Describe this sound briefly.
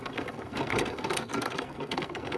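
Steady dense rattling and clatter of a bike being ridden, with many small knocks and no pauses.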